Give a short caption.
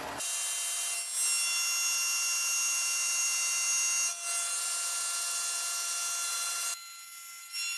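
Bridgeport CNC milling machine's end mill cutting a magnesium plate: a steady high whine of several tones over a hiss.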